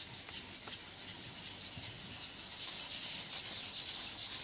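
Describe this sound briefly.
Small steam tank locomotive hissing steam as it works slowly along the track.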